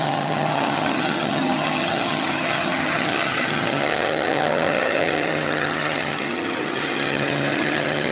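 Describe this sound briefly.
Super modified two-wheel-drive pulling truck's engine running at high revs under load as it drags the sled down the track.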